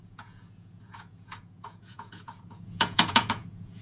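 A utensil scraping and rubbing in a stand mixer's lidded steel bowl as orange zest is added, with scattered small clicks, then a quick run of sharp clicks and taps about three seconds in.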